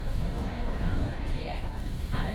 Dadu District, Taichung City - Coastal Line (TRA)
Coastal Line (TRA), from Jhueifen station to Dadu Station
Dadu District, Taichung City, Taiwan, 19 January 2017, ~10:00